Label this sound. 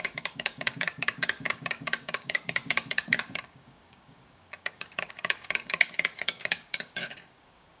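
spoon stirring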